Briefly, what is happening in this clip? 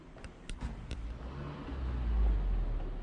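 A car going past.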